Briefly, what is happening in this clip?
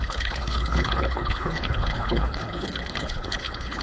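Water sloshing and gurgling in a steady, churning wash, with many small clicks and crackles through it.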